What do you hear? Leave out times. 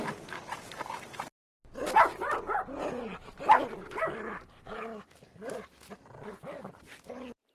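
A series of separate animal calls with short pauses between them.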